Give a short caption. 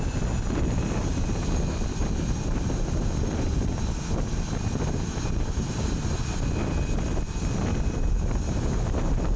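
F/A-18 Hornet jet engines running, a steady roar under a high turbine whine.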